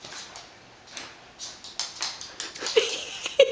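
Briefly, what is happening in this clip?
Small dog whining.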